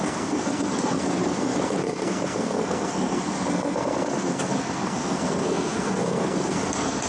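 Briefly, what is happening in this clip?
Class 66 diesel locomotive's EMD two-stroke V12 engine running steadily while it shunts a train slowly.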